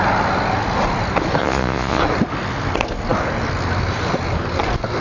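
BMX bike rolling over concrete pavement: a steady rushing noise with a few sharp clicks and knocks from the bike.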